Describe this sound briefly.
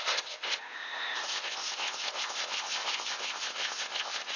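Automatic through-hole component insertion machine for PCB assembly running, a fast, steady mechanical clatter of rapid clicks.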